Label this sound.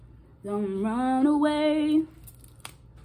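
humming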